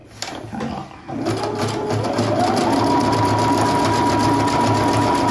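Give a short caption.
Brother Innov-is 200 computerized sewing machine sewing at a steady speed with a high motor whine.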